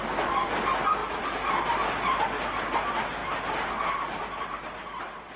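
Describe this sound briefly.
Freight train of hopper wagons rolling past close by: steady rumble and rattle of wheels on the track.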